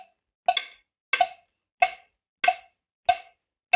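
Cowbell struck with a wooden drumstick in a steady beat, about three strikes every two seconds, each strike ringing briefly.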